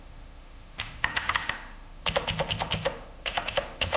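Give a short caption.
Arms Cool HK107 mechanical keyboard with clicky blue switches being typed on fast, a quick run of sharp, loud key clicks.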